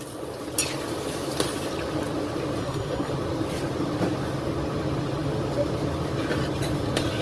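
Chicken broth at a rolling boil in a metal wok, a steady rumbling bubbling, with a few faint clinks of a metal spatula stirring in the just-added macaroni.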